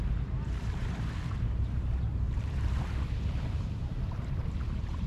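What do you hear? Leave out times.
Wind buffeting the microphone in a steady low rumble.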